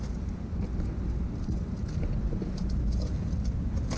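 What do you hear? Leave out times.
Steady low rumble of wind on the camera microphone, with scuffs and scrapes of sneakers and hands on a utility pole and concrete-block wall during climbing.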